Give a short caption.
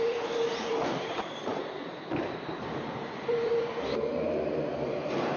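Radio-controlled model touring cars racing on an indoor track: a continuous mechanical running noise in a reverberant hall, with a held steady tone sounding several times and a few sharp clicks.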